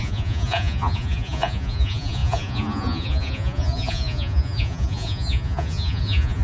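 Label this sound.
knife chopping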